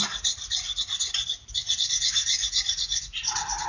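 Orange coloured pencil scratching fast back and forth across the surface of a blank bauble, several strokes a second, with a brief pause about one and a half seconds in.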